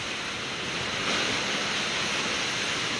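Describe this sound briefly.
Typhoon wind driving heavy rain: a loud, steady rush that swells and eases slightly in gusts.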